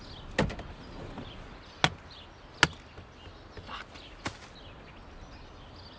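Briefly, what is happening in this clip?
A car's boot and door being handled.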